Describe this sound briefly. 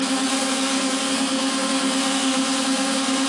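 Electric motors and propellers of a radio-controlled multirotor drone, recorded on the craft itself: a loud, steady buzzing hum with a strong low tone.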